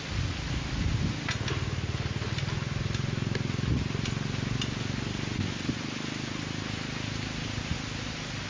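Spring-loaded hand shears snipping into thin PVC pipe: a string of short sharp clicks between about one and four and a half seconds in, over a steady low drone.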